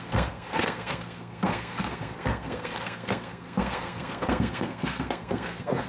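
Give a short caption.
Rubber handling noises as a partly inflated inner tube is worked by hand into a knobby dirt bike tire.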